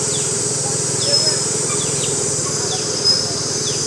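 A steady, high-pitched insect chorus, with short falling chirps repeating every half second or so and two brief high notes, one a little after a second in and one past three seconds.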